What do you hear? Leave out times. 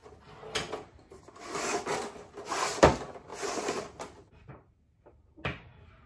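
Steel fish tape being fed off its plastic reel down into a wall through a drywall outlet cutout: irregular bursts of scraping and rattling.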